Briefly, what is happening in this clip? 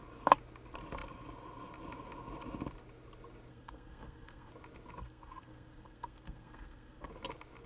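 Handling noise as a clear acrylic resin vat is moved and set down on the DLP resin 3D printer: small clicks, taps and rustles.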